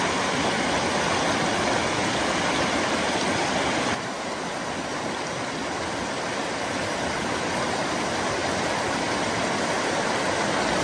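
Shallow river rapids rushing over a rocky riffle: a steady rush of moving water that steps down slightly in level about four and a half seconds in.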